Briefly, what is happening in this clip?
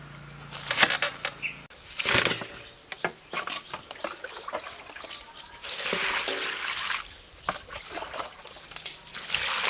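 Crisp cracks and crunches of cabbage leaves being snapped off the head and a knife cutting through the cabbage, as a run of separate sharp sounds.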